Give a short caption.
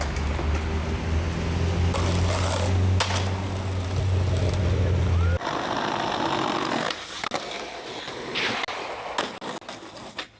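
Skateboard wheels rolling on concrete, broken by sharp clacks of the board popping and landing. A steady low hum runs under the first part, and the sound changes abruptly a few times.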